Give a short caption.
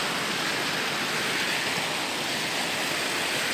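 A small rocky mountain stream rushes and splashes down a cascade of white water in a loud, steady noise.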